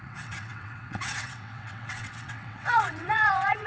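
A few soft knocks and rustles from a backyard trampoline's mat as a boy bounces and drops onto it, then near the end a child's loud voice calling out with a wavering pitch.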